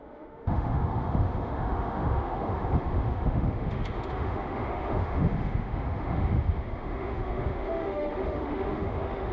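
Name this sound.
wind noise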